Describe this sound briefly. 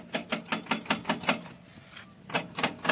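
Hand-lever grease gun being pumped into a tractor's grease fittings.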